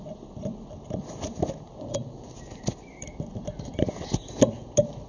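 Needle-nose pliers clicking and scraping on metal as a torn-out remnant of drilled stud thread is worked out of its hole: irregular small metallic clicks and taps, a few sharper ones near the end.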